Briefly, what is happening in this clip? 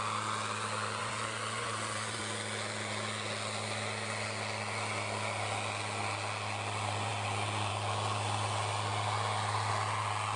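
Loaded Hino dump truck's diesel engine running at steady revs as it climbs a steep grade under a load of rock.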